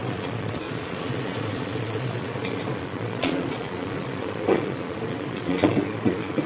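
Wooden spatula knocking and scraping in an unglazed clay cooking pot, and the clay lid set down on it: a few scattered knocks over a steady low hum.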